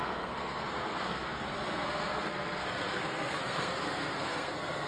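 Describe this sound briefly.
Two Blue Angels Boeing F/A-18 Super Hornet jets passing overhead in formation.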